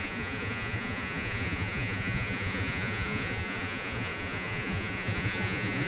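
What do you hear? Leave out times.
PKP Intercity passenger coaches rolling past on the rails, a steady rumble of wheels on track. It is loudest as the last coach goes by.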